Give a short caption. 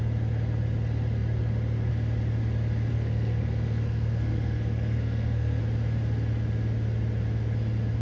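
Steady cabin drone of a Cessna 182 Skylane's six-cylinder piston engine and propeller in level flight: a strong low hum with a wide rushing noise above it, unchanging throughout.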